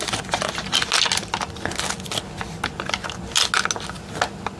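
Clear plastic packaging crinkling and crackling in the hands as a small plastic diamond-painting drill tray is put back into it, with the loudest crackles about a second in and again at about three and a half seconds.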